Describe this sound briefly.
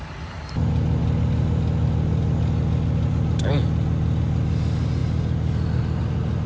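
Semi-truck diesel engine idling steadily, heard from the cab.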